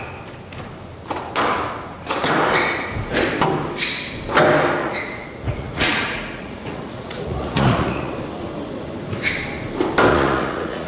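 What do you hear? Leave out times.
Squash rally.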